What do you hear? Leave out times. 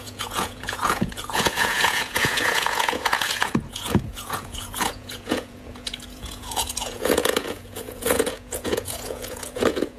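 Hard ice being bitten and chewed close to the microphone: many crisp cracks and crunches in quick succession.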